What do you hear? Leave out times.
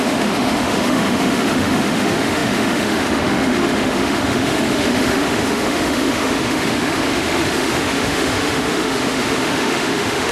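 Geared Heisler steam locomotive No. 6 and its open passenger cars passing close by: a steady rumble and clatter of wheels on the rails.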